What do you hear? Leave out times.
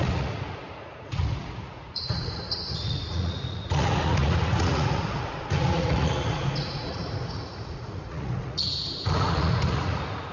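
Volleyballs being struck and bouncing on a wooden gym floor, a string of separate thuds that echo in the hall. Short high squeaks of sneakers on the floor come in between.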